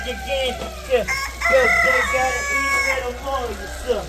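Chickens clucking, then a rooster crows once, one long call starting about one and a half seconds in and lasting about a second and a half.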